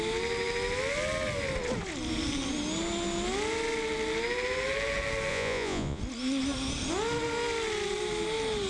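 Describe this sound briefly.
FPV quadcopter's brushless motors and propellers whining, heard through the onboard camera.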